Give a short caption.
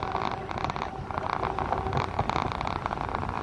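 Road and engine noise inside a moving vehicle.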